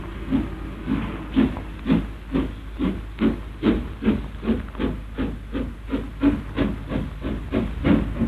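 LMS Princess Royal class steam locomotive moving off under its own steam: regular exhaust chuffs with steam hissing. The beats come about two a second and quicken slightly as it gathers speed.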